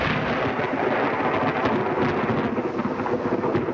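Thunderous rumble of a large multiple-charge ammonium nitrate blast in an open-pit copper mine. The loud roar holds steady, with a dense crackle through it.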